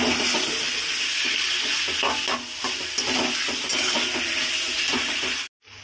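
Chunks of mutton fat frying in oil and spice paste in a metal kadai, sizzling steadily while a spatula stirs them, with several sharp scrapes and clacks of the spatula against the pan. The sound cuts off suddenly near the end.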